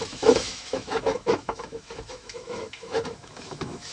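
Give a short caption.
Plastic mirror assembly being handled and fitted into a van door.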